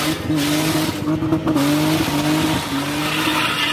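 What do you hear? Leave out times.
BMW E30 spinning in tight circles: the engine is held at high revs with its note wavering up and down, over the hiss and squeal of the spinning rear tyres.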